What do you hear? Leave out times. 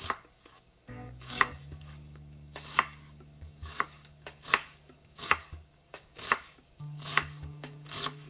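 Chef's knife chopping an onion on a wooden cutting board.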